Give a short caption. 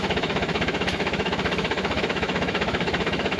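Truck engine idling steadily with a fast, even knock. Sharp knocks come now and then as oil palm fruit bunches are pitched up onto the load with a pole.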